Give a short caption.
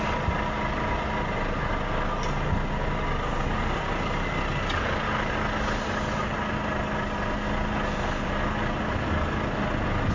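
Heavy truck's engine running steadily at low speed as the tractor unit pulls a long oversize trailer, with a few short sharp clicks or knocks.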